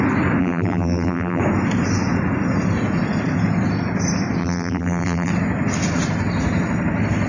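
Steady outdoor background rumble with short, scattered bird chirps high above it.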